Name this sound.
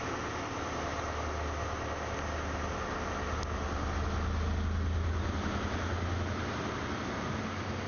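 diesel locomotive engine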